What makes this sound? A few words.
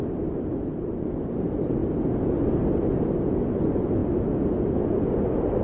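rumble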